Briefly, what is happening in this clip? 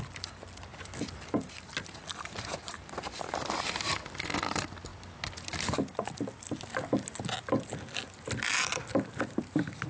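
Siberian husky gnawing a raw cow marrow bone: its teeth crunch and scrape on the bone and meat in quick, irregular clicks.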